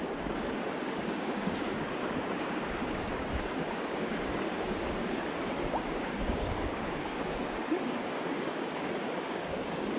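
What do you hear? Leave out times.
Shallow river running over a riffle.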